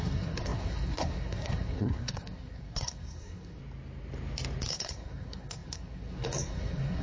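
A string of about eight sharp metallic clicks and clinks, from small metal parts and test gear being handled on a workbench, over a steady low hum.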